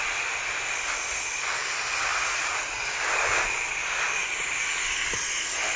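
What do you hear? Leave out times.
Garden hose shower nozzle spraying water onto large leaves and soil: a steady hiss of spray with water pattering on the foliage.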